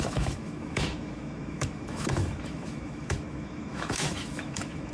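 Sharp slaps on a paper notebook lying on a desk, from a hand and a cat's paw, about eight in all at irregular spacing, some in quick pairs. A steady low hum runs underneath.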